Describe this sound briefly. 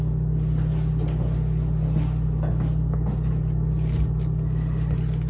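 Raw chicken thighs being turned with a fork in a glass bowl of marinade: soft wet squelches and a few light clicks of the fork, over a steady low hum from a kitchen appliance.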